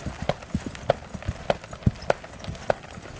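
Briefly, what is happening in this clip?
Hoofbeats of a saddled Paint mare trotting on the dirt of a round pen.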